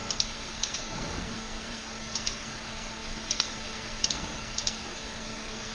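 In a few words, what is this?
computer mouse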